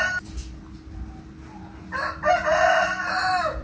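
Rooster crowing twice: the tail of one crow ends about half a second in, and a second full crow of nearly two seconds starts about two seconds in, dropping in pitch at its end.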